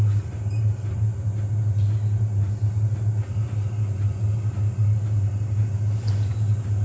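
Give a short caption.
Steady low hum of a powered-on 3D printer's cooling fans.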